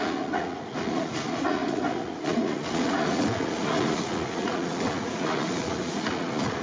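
600 HP Snow pipeline compressor engine, a large four-stroke gas engine with double-acting cylinders, running: a loud, steady mechanical clatter with repeated knocks.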